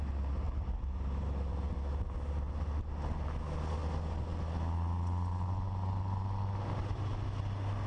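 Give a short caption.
Citroën DS3 exhaust with its intermediate (centre) muffler removed, heard at the tailpipe while driving.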